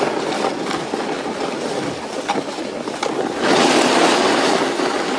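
Rushing noise of skiing: skis sliding and scraping over packed snow, mixed with wind on the microphone. It gets louder and harsher about four seconds in.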